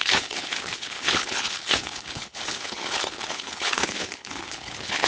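Clear plastic bags of diamond-painting drills crinkling as they are handled, with irregular rustles and a few sharper crackles, the strongest about half a second and one and a half seconds in.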